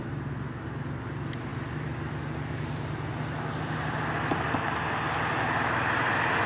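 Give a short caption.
A car driving past on the street.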